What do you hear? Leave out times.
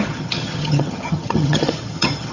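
Metal kitchen bowls and utensils clinking and knocking against each other as ingredients are handled.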